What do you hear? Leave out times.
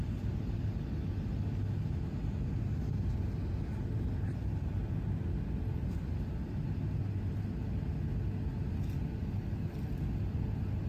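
Steady low rumble of an airliner cabin on the ground, the jet engines at idle and the cabin air system running, with a faint steady hum.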